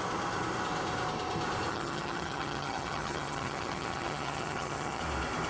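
Hurco Hawk 30 CNC vertical bed mill running: a steady machine hum with a few steady whining tones held through.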